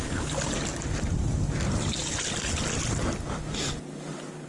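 Wind buffeting the microphone with a heavy low rumble, with a few short splashes from a hooked trout thrashing in the shallows at the shore. The rumble drops away abruptly about four seconds in.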